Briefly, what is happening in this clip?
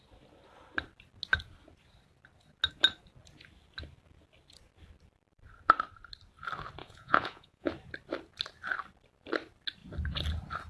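Close-miked crunching and chewing of hard slate pencil sticks.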